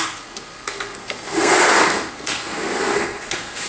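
Handling noise from a 1/16 scale model tank: small clicks at the hatch, then the model scraping as it is slid and turned on a wooden tabletop, with one sharp click about two and a half seconds in.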